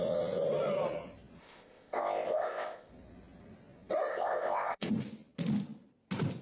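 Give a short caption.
A dog growling and barking in long, drawn-out bouts at its own reflection in an oven door, four bouts with short pauses between them.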